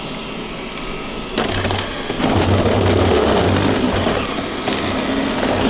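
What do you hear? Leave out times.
Roborock S4 robot vacuum cleaning carpet.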